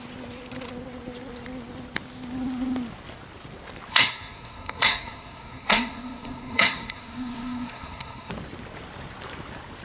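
A flying insect buzzing close by, a steady drone that stops and starts again. Across the middle, four sharp knocks come about a second apart, each with a short ring, louder than the buzzing.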